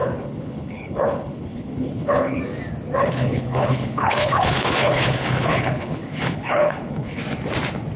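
Hunting beagles baying on the trail of a wild boar: short repeated yelps and bays, with rustling in the undergrowth about the middle.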